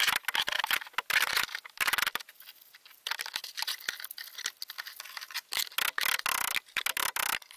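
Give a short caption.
Hammer driving nails into a wooden cabin floor: an irregular run of short knocks and scrapes that cut in and out.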